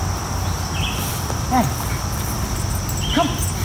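A man's two short calls to a dog, "Hey" and then "Come", over a steady high-pitched outdoor insect drone.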